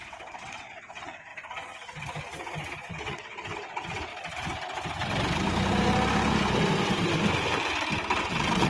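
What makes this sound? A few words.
tractor engine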